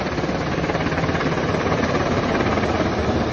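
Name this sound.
helicopter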